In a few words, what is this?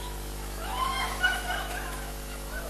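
human voice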